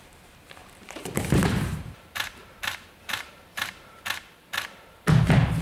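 A heavy thump, then six sharp, evenly spaced clicks about two a second, then another heavy thump near the end.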